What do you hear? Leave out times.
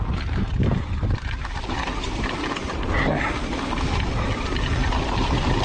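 Wind rushing over the camera microphone with tyres crunching over loose rock and a 2022 Pivot Firebird full-suspension mountain bike rattling and clattering at downhill race speed, with frequent short knocks from hits on the rocks.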